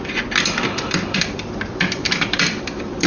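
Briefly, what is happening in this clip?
Irregular sharp plastic clicks and taps as a small plastic controller housing and a dummy AAA battery adapter are handled and fitted together by hand.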